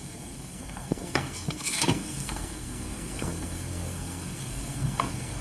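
A large pot of water at a rolling boil on a gas burner, bubbling steadily: the water brought to the boil for blanching cabbage leaves. A few light knocks and clinks of kitchen utensils come in the first half, the loudest about two seconds in.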